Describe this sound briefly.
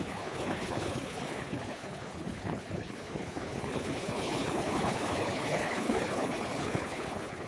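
Ocean surf washing and breaking over shoreline rocks as a steady rushing wash.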